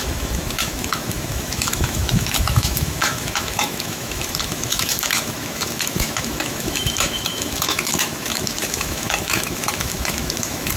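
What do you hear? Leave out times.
Hot oil crackling and spitting around small whole fish frying in a kadai: sharp, irregular pops, some in quick clusters, over a faint steady sizzle. The fish are nearly done.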